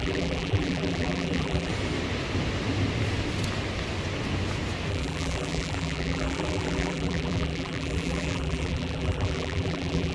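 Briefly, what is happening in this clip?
Steady rushing wind noise on the microphone of a slowly rolling electric bike on a packed-dirt trail, with some rustling.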